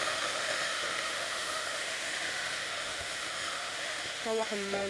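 Cubed meat sizzling steadily as it sears in hot fat in a pot, being stirred. The strong sizzle is the sign of the meat hitting the hot oil at high heat.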